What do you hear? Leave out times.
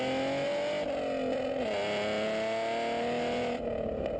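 Exhaust of a 2012 Ford Mustang's 3.7-litre V6 fitted with a Lethal Performance off-road X-pipe and Roush axle-back mufflers.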